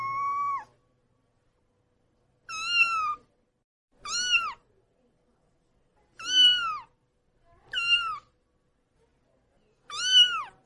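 A young kitten meowing while being bathed: a long meow trailing off just after the start, then five short, high meows, each rising and then falling in pitch, one every second or two.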